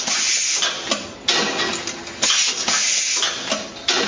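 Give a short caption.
AP-805 automatic wood venetian blind machine working through its cycle.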